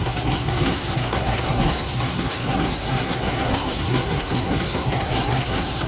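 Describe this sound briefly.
Mechanical paper plate forming machine running at high speed, a steady fast clatter of its forming and feeding mechanism over a constant low hum.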